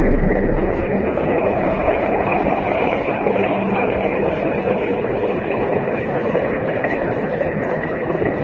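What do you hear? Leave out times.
Dark ambient film score.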